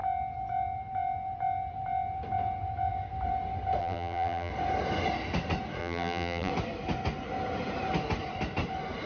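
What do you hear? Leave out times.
Japanese level-crossing warning bell ringing steadily while a limited express train runs over the crossing, its wheels clacking over the rail joints.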